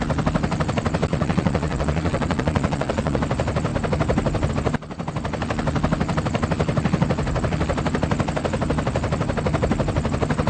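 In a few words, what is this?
helicopter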